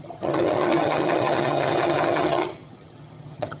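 Singer Promise 1412 electric sewing machine running in one steady burst of about two seconds under foot-pedal control, stitching the first step of a four-step buttonhole.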